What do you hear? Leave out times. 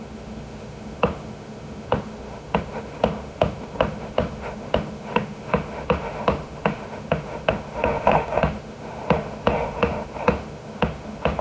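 Repeated sharp clicks, close to the microphone.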